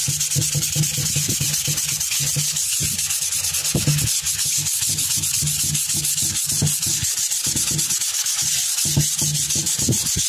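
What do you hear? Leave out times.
Sandpaper scraping steadily over a wooden table top, smoothing down dried wood-filler patches before the water-based finish goes on. A steady low hum runs under it.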